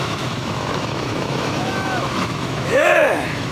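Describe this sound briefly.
A large pack of Yamaha WR250R dirt bikes, 250 cc single-cylinder four-strokes, running and being revved together, the engine notes rising and falling.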